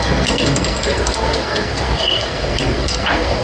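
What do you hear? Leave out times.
A few faint, sharp clicks and ticks of metal tool parts being handled on the tool slide of an automatic lathe that is not running, over a low steady hum.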